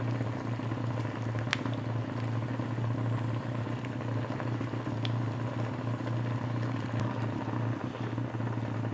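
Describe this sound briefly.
Steady low motor-like hum throughout, with a few light clicks.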